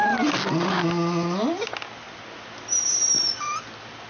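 Miniature American Eskimo puppies whining and whimpering: a long, low cry over the first second and a half that slides upward at its end, then a thin, high whine about three seconds in and a brief one just after.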